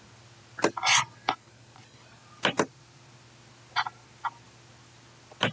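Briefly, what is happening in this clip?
Computer mouse clicking.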